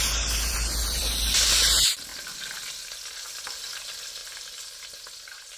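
Breaded chicken breast deep-frying in hot rapeseed oil in a wok: a dense, steady sizzle that drops suddenly about two seconds in to a much fainter sizzle of the oil, which fades away near the end.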